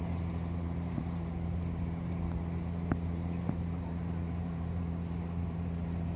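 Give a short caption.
A steady low machine hum at one unchanging pitch with its overtones.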